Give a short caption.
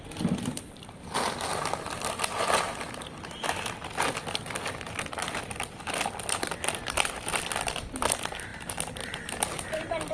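Crinkling of a metallized plastic chip packet being handled and opened, with many small crackles.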